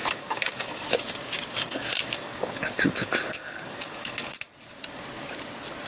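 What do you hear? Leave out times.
Plastic parts and joints of a Transformers Generations Megatron action figure clicking and rubbing as it is transformed by hand from tank mode back to robot mode, in many irregular sharp clicks.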